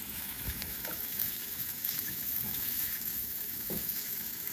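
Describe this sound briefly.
Chicken pieces sizzling in soy sauce and vinegar in a nonstick pan as a silicone spatula stirs them. There is a steady hiss and a few light knocks of the spatula against the pan.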